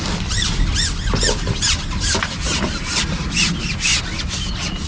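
Fishing pole rubbing and squeaking as it is slid and handled, a string of short squeaks about two a second.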